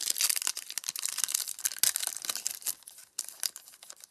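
Foil wrapper of a trading-card pack crinkling and tearing as it is handled and opened: a rapid, uneven crackle.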